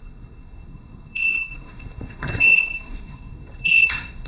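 KSGER T12 soldering station's beeper sounding a string of short, high beeps, the station complaining. A few handling clicks and a sharp knock come in between, the loudest about four seconds in.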